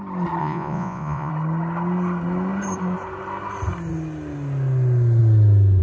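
2011 Hyundai Genesis Coupe 2.0T's turbocharged four-cylinder engine running. Its note falls in pitch over several seconds, breaks off about three seconds in and picks up again before falling further, over a rushing noise, and gets louder towards the end.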